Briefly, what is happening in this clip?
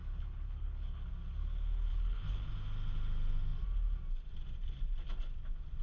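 Case 580 backhoe's engine running steadily under load, heard from inside the cab while it pushes snow with a front-mounted plow blade, its pitch rising and falling.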